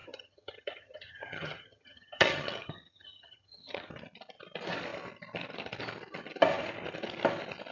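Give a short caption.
Wooden spatula stirring grated carrots in milk in a karahi, scraping and knocking irregularly against the pan.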